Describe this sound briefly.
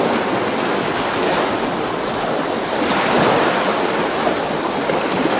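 Ocean surf.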